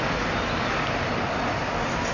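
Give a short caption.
Heavy-haul trucks' diesel engines running, with road traffic noise as a steady wash of sound.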